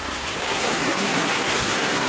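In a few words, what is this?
water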